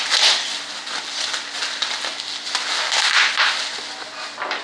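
Clear plastic packaging crinkling and rustling as it is handled, with louder crinkles just under half a second in and again a little past halfway.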